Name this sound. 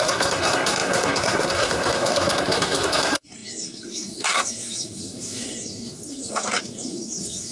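truck engine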